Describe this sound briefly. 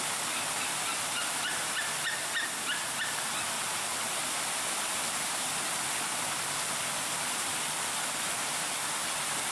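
Steady, even hiss of running water.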